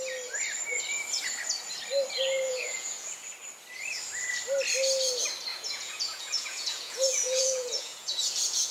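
Several wild birds singing at once: a dense, fast chattering of high chirps and trills throughout, over which a low two-note hooting call, a short note then a longer one, repeats about every two and a half seconds.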